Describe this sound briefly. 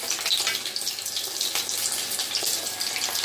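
Coated chicken pieces deep-frying in hot oil in a wok: a steady sizzle with continual small crackles.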